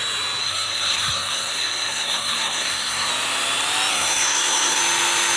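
Dremel rotary tool with a thin cut-off wheel running at high speed against a metal seat-belt anchor plate, cutting it off. It gives a steady high whine over a grinding hiss, and the whine rises in pitch about halfway through.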